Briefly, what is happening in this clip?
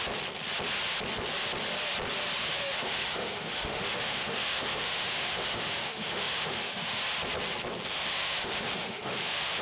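Fireworks display: loud, continuous crackling and popping from many bursting aerial shells and crackling stars, with no break.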